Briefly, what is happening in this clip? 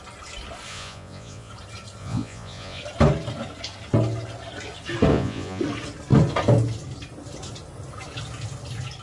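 Tap water running into a kitchen sink as a pan is rinsed out.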